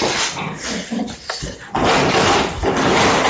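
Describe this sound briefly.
A dog barking, several barks in a row.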